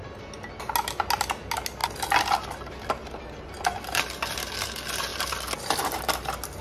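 A pellet sweetener dispenser clicked again and again over a glass, acting up, in quick runs of sharp clicks; then a spoon stirring and clinking against the glass of coffee.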